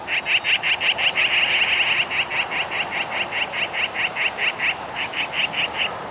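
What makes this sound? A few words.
animal trill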